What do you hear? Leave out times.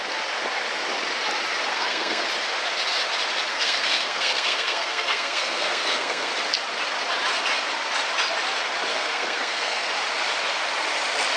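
International Harvester farm tractor's engine running while hooked to a pulling sled.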